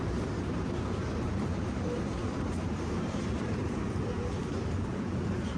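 Steady rumble of an Amtrak train, with a short faint tone repeating about every two seconds.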